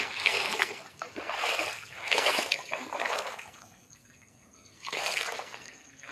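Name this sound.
footsteps in water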